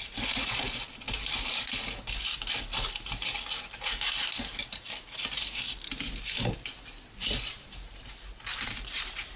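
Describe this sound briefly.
Plastic gift-wrap ribbon crinkling and rustling in the hands as it is threaded through a paper tag and tied, with the card tag handled in between. The small rustles and ticks come irregularly.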